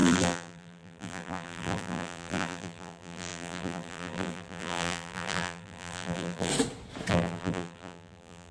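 A cardboard shipping box being opened by hand: a loud, short rip as the flap is pulled open near the start, then cardboard rustling and scraping as a shoebox is slid out, with a sharper knock about seven seconds in.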